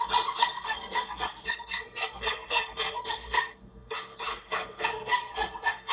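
Hand frame scroll saw (fretsaw) cutting thin wood: quick rasping back-and-forth strokes, about four a second, with a brief pause about three and a half seconds in.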